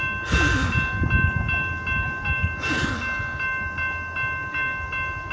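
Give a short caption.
Railroad crossing warning bell ringing rapidly and steadily with the gates down and lights flashing, signalling an approaching train.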